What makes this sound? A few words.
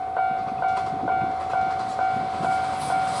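level crossing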